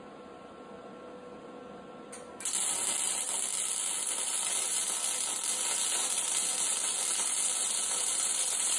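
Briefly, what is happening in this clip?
A few light knocks and clicks of steel being handled.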